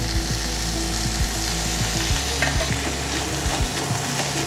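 Finely chopped mutton sizzling as it goes into a hot pan of tomato masala. A steel spoon scrapes and taps against the pan as the meat is stirred in.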